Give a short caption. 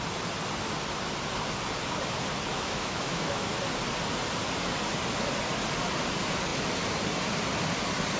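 Waterfall rushing steadily, growing gradually louder.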